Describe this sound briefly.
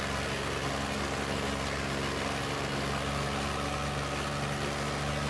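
Sonalika DI 35 tractor's diesel engine running hard and steady while dragging a disc harrow through soil, its heavy load shown by thick black exhaust smoke.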